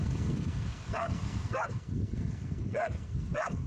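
Spanish water dog barking: four short barks, about two close together just over a second in and two more around three seconds in, over a steady low rumble.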